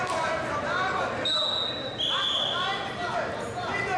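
Two short blasts of a referee's whistle, the second a little lower in pitch, over voices shouting in the hall as the wrestling bout restarts.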